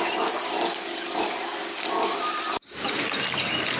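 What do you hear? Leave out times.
Wet squelching of a bare hand working pieces of kingfish through a thick, wet curd-and-masala marinade in a stainless steel bowl.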